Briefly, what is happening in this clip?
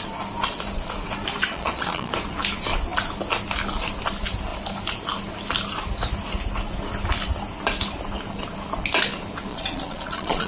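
People eating rice and curry by hand: chewing and lip sounds, with soft clicks of fingers and food against steel plates. Under it runs a steady, high-pitched, evenly pulsing trill, like a cricket chirring.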